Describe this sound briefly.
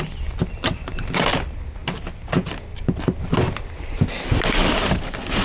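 Large cardboard shipping box being opened and handled: packing tape pulled off and flaps folded back, with rustling and many scattered knocks and clicks.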